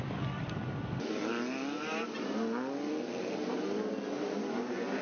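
Tuk-tuk (auto-rickshaw) engines revving as a line of them drives past, several engine notes overlapping and rising and falling in pitch. About half a second in, the deep low rumble drops away suddenly.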